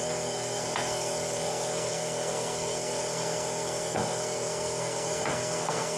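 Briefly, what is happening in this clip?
Capsule coffee machine's pump buzzing steadily as it brews into the cup, with a few light clicks and clinks of the cup and machine.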